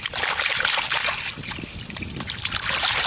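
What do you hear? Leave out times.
Hands splashing and churning in shallow muddy water in irregular bursts, groping for fish.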